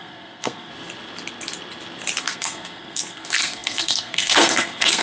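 A 2013 Topps Archives baseball card pack's wrapper being torn open and crinkled by hand. It crackles in irregular bursts that grow denser and louder, loudest at about three and a half to four and a half seconds in.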